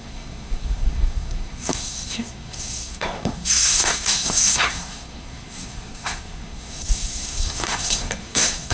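Sheets of printed paper rustling and crackling as pages are lifted and turned over, in several bursts with a few sharp snaps of paper.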